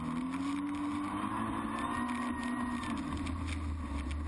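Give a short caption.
Jet ski engine running at speed, its pitch rising and falling over and over as the throttle and load change, with rushing water spray throughout.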